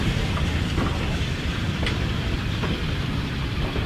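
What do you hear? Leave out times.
Passenger coaches of a steam-hauled excursion train rolling past on the rails.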